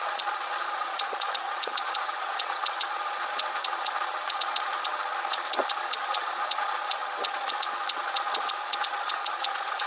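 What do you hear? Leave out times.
Computer mouse clicking in quick runs, sped up by fast-forwarding, as edges are picked one by one, over a faint steady hum.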